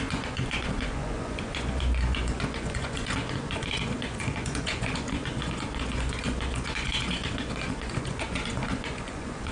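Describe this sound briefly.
Steady fast typing on a small split mechanical keyboard with Kailh Choc Brown low-profile switches and low-profile keycaps in a 3D-printed case: a rapid, continuous run of light key clicks with a couple of brief pauses.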